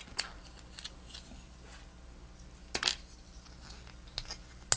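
Small hard-plastic parts of a TOMY FlipBot toy clicking as they are handled by hand: a few sharp clicks, the clearest about three seconds in, over a low steady hum.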